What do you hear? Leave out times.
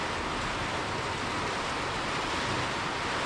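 Steady rain falling, an even hiss with no let-up.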